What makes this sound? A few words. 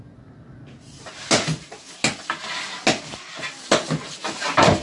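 oven work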